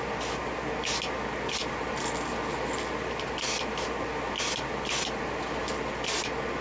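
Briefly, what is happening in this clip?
Airbrush being fired in short quick spurts of air as the trigger is tripped rapidly to spatter paint.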